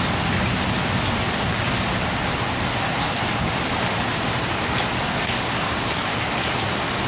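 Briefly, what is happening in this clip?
Steady rain falling: an even hiss with scattered individual drips.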